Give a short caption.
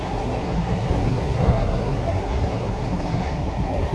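Jet boat running steadily, its engine's low hum under rushing water, with wind buffeting the microphone.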